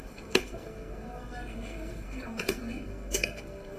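Knife and fork clicking against a dinner plate while eating, with three sharp clicks: one about half a second in and two near the end, over faint voices.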